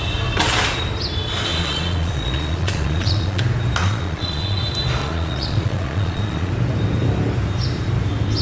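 Steady low background rumble, with a few sharp clicks and some short high chirps or squeaks over it.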